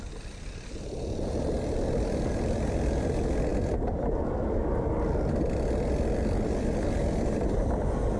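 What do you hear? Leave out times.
Mountain bike rolling over a dirt and gravel trail, with wind rumbling on the helmet or handlebar camera's microphone.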